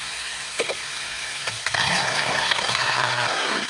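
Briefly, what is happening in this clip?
Saker mini battery chainsaw with a 4-inch bar, its electric motor running with a steady whine and cutting through branches.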